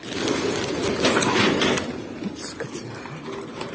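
A flock of birds flapping their wings as they take off, a fluttering clatter that is loudest in the first two seconds and then dies down.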